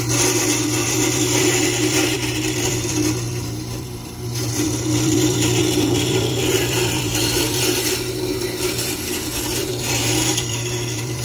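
Tormek wet grinding wheel running with a steady motor hum while a Robert Sorby bowl gouge held in a jig is worked across the water-fed stone, giving a gritty hiss of steel being ground that swells and fades with each pass. The stone is graded to its rough side, reshaping the new gouge's bevel on its first grind.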